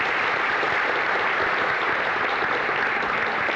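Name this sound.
audience applause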